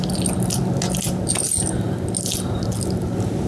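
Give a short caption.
Hands pressing and rolling raw ground beef into a patty: faint, wet squishing with small scattered clicks.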